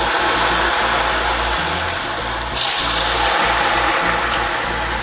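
Battered spiral-cut potato fries deep-frying in hot canola oil in a wok, the oil sizzling and bubbling steadily. The sizzle grows brighter about three seconds in.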